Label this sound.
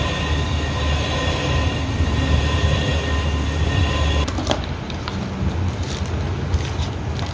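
plastic packet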